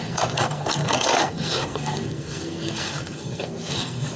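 Toy truck set down into a green plastic basket of toy cars, the toys knocking and clattering together in a few sharp clicks over the first second and a half.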